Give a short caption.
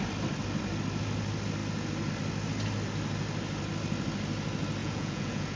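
Backhoe loader's diesel engine idling steadily, with a few brief sharp sounds over it.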